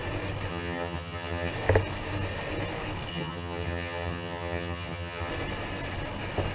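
Steady running noise of a small, slow-moving vehicle rolling along a street, with a low hum throughout. About two seconds in there is one brief, loud squeak.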